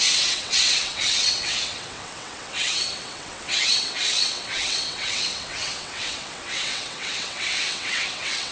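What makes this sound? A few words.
animal call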